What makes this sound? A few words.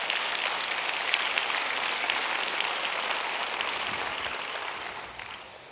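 applause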